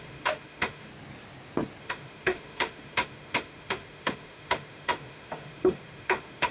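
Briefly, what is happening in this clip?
Machete chopping into a thick green bamboo pole held upright on a wooden block, cutting a ring through it.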